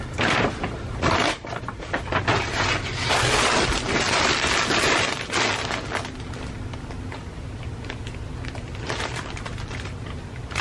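Kraft paper mailer envelope being handled, rustling and crinkling, with two sharp loud crackles about a second apart near the start. The rustling dies away a little past halfway, leaving quiet room tone.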